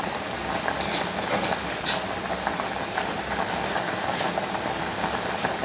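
Pot of macaroni in water at a rolling boil, a steady bubbling. A light metal click comes at the start and another just under two seconds in: the steel spoon tapping the perforated skimmer as the pasta is checked for doneness.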